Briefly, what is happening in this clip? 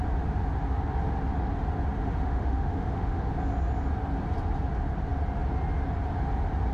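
X40 electric multiple unit running along the line, heard inside the driver's cab: a steady deep rumble of wheels on rail with a steady hum above it.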